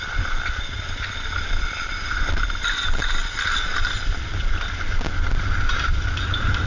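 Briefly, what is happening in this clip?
Riding a T-bar ski lift with a steady low wind rumble on the camera and a steady high hum, broken by scattered sharp clicks.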